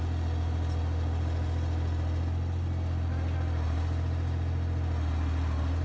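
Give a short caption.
Liebherr crawler loader's diesel engine running steadily while the machine pushes into brush and stumps with its root rake, a deep drone with small shifts in pitch. Occasional light clicks ride over it.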